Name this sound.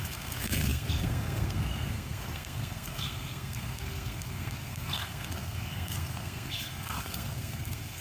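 bird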